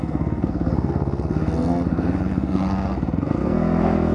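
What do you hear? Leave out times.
A dirt bike's single-cylinder engine pulses at low revs while riding.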